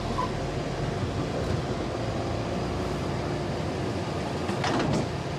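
Steady running noise of a truck's diesel engine and cab, heard from inside the cab. A brief voice sound comes about five seconds in.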